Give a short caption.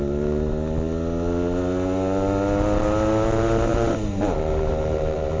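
Two-stroke single-cylinder Yamaha RX-series motorcycle engine heard from the saddle while riding, rising and falling in pitch with the throttle. Its note climbs.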